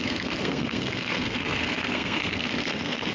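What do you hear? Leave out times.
Carrera Hellcat mountain bike's tyres rolling over a rough trail surface: a steady crackling hiss peppered with small clicks and rattles.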